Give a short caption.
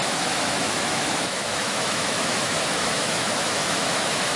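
Swollen, fast-flowing floodwater rushing steadily around a stranded car, a continuous noise of white water.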